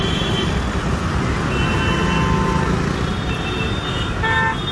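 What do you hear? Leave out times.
Busy road traffic: motorbike and car engines run steadily, and short horn toots come again and again.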